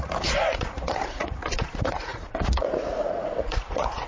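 Skateboard doing a frontside smith grind on a concrete ledge: the trucks scrape along the ledge edge, and the deck and wheels clack sharply several times against the concrete as the board pops on and off, with wheels rolling on the skatepark surface.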